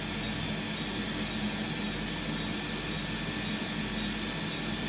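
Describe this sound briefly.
Tattoo-removal laser handpiece firing in a rapid, even train of sharp high clicks over a steady rush of cooling air and machine hum.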